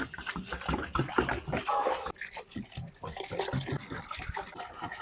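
Water poured from a large vessel into a big pot of biryani masala, splashing, loudest in the first couple of seconds.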